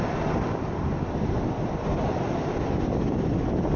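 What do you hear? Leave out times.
Wind buffeting the microphone: a gusty low rumble that swells and eases several times, with no clear engine tone.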